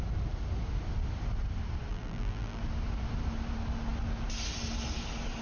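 Douglas DC-8-73's four CFM56 turbofan engines running at high power as it starts its takeoff roll: a loud, steady, deep rumble with a steady hum coming in about two and a half seconds in. A high hiss joins about four and a half seconds in.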